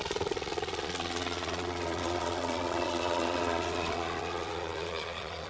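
Black Hawk military helicopter flying low past: rotor chop and engine noise growing louder to a peak about three seconds in, then fading as it moves away.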